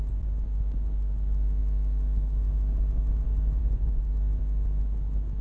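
Steady, loud low electrical hum with a ladder of evenly spaced overtones, unchanging throughout.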